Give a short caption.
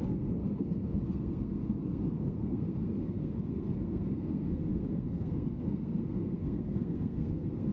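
Boeing 737 MAX 8's CFM LEAP-1B turbofan engines heard from inside the cabin.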